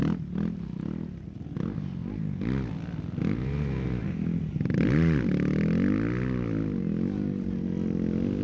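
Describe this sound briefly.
Motocross dirt bike engines revving hard and dropping back again and again, several at once, as the bikes spin their rear wheels through deep mud.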